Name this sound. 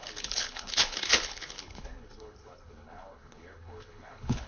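card pack wrapper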